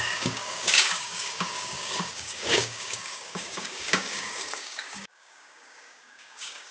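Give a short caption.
Small clicks, taps and rubbing scrapes of a gloved hand handling a chrome toilet supply stop valve and its metal riser while checking the joints for leaks, over a faint steady hiss.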